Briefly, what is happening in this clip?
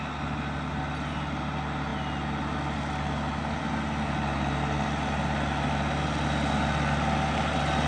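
Farm tractor's diesel engine running at a steady pace as the tractor drives through a muddy field, growing steadily louder as it approaches.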